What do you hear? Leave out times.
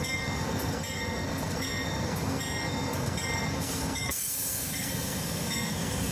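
Amtrak passenger train led by a GE P42 diesel locomotive rolling slowly past, its diesel engine running with a low rumble. Steady high ringing tones pulse on and off throughout.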